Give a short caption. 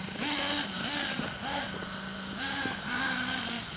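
Small nitro engine of a radio-controlled monster truck revving up and down again and again, its high whine rising and falling as the throttle opens and closes.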